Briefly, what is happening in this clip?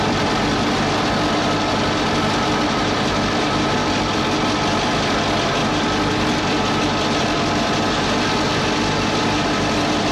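V/Line T class diesel-electric locomotive idling, a steady engine note with several held tones.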